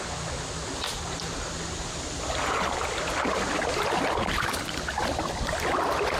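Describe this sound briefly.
Steady flow of a shallow creek.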